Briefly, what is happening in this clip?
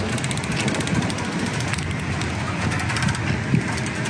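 Steady, unbroken rushing noise, fairly loud.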